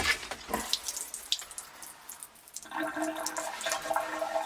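Kitchen faucet running after a few clicks and knocks, with a steady whine over the flow from about three seconds in. The house's water supply has just been shut off, so the line is draining down.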